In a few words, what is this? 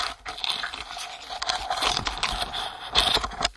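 scraping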